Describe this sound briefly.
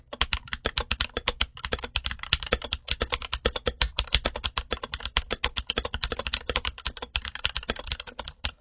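Continuous fast typing on a Redragon K617M compact keyboard with Redragon magnetic Hall-effect linear switches: a dense run of keystrokes, broken by a few short pauses.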